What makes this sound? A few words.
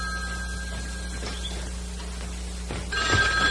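telephone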